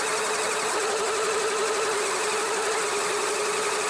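LEGO Technic electric motors and their gearing running continuously, a steady whine with a slight warble over a dense mechanical hiss, picked up by an action camera mounted on the model.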